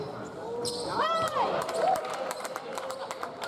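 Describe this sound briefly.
Basketball game in play in a large sports hall: the ball bouncing on the wooden court, with sharp knocks scattered through, under indistinct voices of players and coaches calling out.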